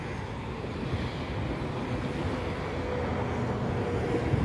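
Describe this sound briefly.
Road traffic running steadily.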